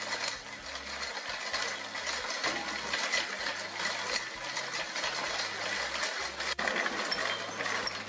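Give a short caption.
Bicycle chains, sprockets and shafts of a pedal-driven three-propeller drive rattling and clicking continuously as it is pedalled, with the propellers spinning in the air.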